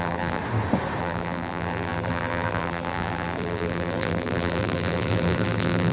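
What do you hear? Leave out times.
Steady rumble like distant road traffic, with a few faint clicks and crackles from a burning one-use disposable barbecue.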